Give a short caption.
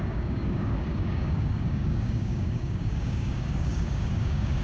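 Airbus A330-200 twin jet engines running at taxi power: a steady rumble with a thin high whine over it.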